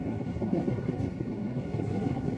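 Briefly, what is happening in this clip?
Train sounds over the steady low hum of a diesel locomotive's engine.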